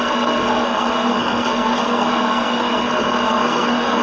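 Mill-drill running steadily, its drill bit boring a hole through a metal propeller-shaft tube held in the vise: an even motor hum with a constant whine over it.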